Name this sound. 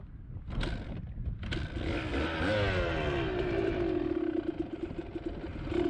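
dirt bike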